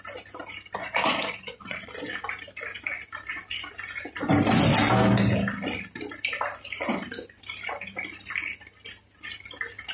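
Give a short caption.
Chicken pieces deep-frying in a pot of hot oil, the oil crackling and popping steadily.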